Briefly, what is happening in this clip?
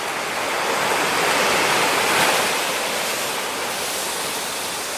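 Ocean surf.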